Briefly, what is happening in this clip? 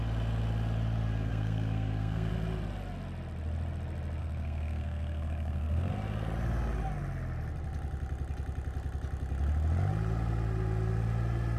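Old compact farm tractor's small diesel engine running as it crawls over rough dirt.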